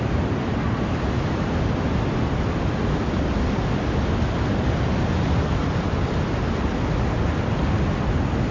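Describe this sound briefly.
River water rushing through rapids and over boulders in a narrow canyon: a steady, unbroken rush.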